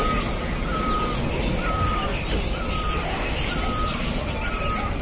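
Birds calling faintly: a short, slightly falling note repeated about twice a second, with scattered higher chirps.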